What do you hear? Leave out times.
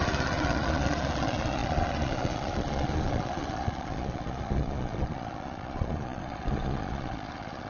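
Diesel engine of a Syfeng 25 two-wheel power tiller running steadily under load as its 24 blades churn wet paddy mud.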